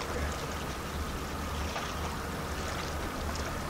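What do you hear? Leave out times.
Cruise ship MSC Poesia passing close by: a steady low hum from the ship with water washing along its hull.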